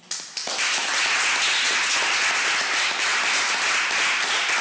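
Audience applauding, starting about half a second in and going on loud and steady, with individual sharp claps standing out.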